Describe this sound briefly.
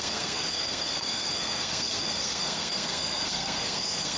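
Steady high-pitched insect drone holding through the whole stretch.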